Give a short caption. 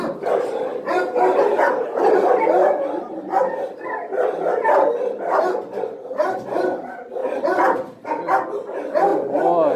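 Kenneled shelter dogs barking and yelping, many at once and without a break.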